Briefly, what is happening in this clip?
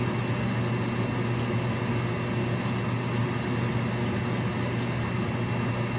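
Steady mechanical hum of a running kitchen appliance.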